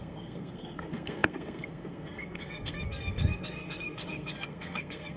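A bird calling a fast run of repeated notes, about five a second, for nearly three seconds from the middle of the stretch, over a steady low hum. A sharp click comes about a second in.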